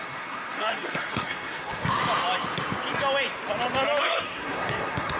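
Footballers shouting to each other during five-a-side play, their calls loudest about four seconds in, with the thuds of a football being kicked on artificial turf and a sharp knock just before one and a half seconds in.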